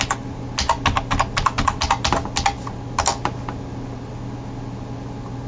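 Computer keyboard typing: a quick run of keystrokes over about three seconds as a password is entered at a login prompt, ending with one louder key press.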